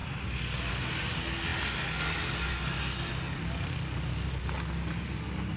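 Motor vehicle noise: a steady low engine rumble, with a hiss of road noise swelling and fading in the middle.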